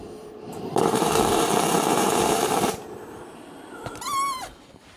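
Electric arc welder welding a new steel spring perch onto a motorcycle seat pan: a sudden strike about a second in, then about two seconds of steady arc noise that cuts off abruptly. The weld throws a lot of spatter and misses its mark.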